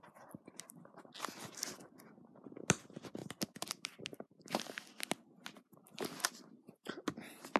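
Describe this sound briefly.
Packaging of a cardboard retail box being opened one-handed: irregular tearing and rustling.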